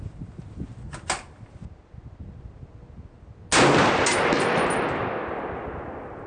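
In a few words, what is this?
rifle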